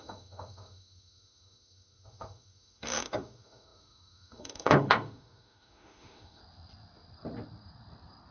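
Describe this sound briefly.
Scattered sharp metal knocks and clacks, about seven, from handling and fitting a 1988 Ford F-150 cab door on its hinges.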